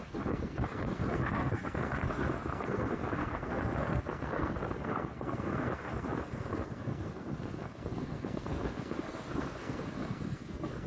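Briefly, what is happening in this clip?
Surf breaking and washing up the beach, with wind buffeting the microphone.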